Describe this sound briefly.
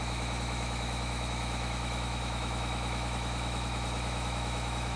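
Case four-wheel-drive tractor's diesel engine running steadily at idle.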